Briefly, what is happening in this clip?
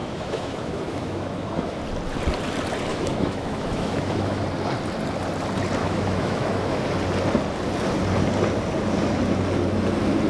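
Outboard boat engines running over waves and choppy water, with wind buffeting the microphone.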